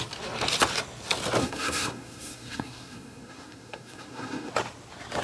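Paper rustling as a folded letter and brochure cards are unfolded and handled, in scattered short strokes with a louder rustle near the end.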